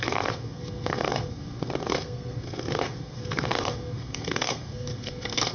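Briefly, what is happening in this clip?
A deck of tarot cards being shuffled in the hands.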